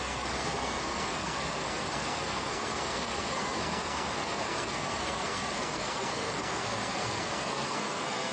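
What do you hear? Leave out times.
Shallow rocky stream rushing steadily over stones and small cascades, an even, unbroken rush of water.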